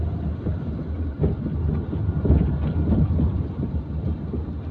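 Inside a moving car: a steady low engine and road rumble, with a few short knocks and rattles.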